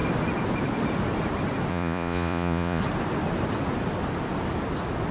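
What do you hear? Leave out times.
Steady outdoor rushing noise of surf and wind in a coastal wetland.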